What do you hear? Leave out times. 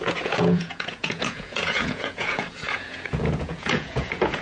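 Handling noise close to the microphone: scattered knocks, small thuds and clicks as products are put down and picked up.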